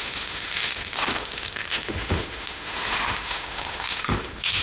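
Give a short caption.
Hands folding and squeezing slime loaded with foam beads and sprinkles, giving irregular crackling and clicking with squishy sounds, and a few louder snaps.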